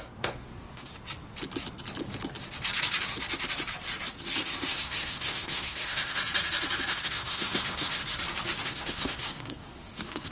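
Light clicks and taps of steel plane parts being handled, then from about three seconds in a steel part of a Stanley No. 4 plane is scrubbed by hand in rapid back-and-forth strokes, a steady dry rubbing that stops just before the end.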